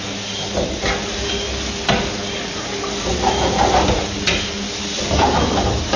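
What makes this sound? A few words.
frying pan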